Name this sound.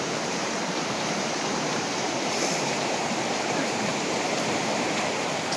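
river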